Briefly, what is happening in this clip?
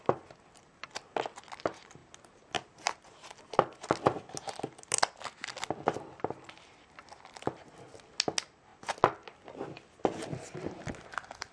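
Clear plastic shrink-wrap being picked at, torn and peeled off a DVD box set by hand: irregular crinkling and crackling in flurries, with sharp snaps as the film tears.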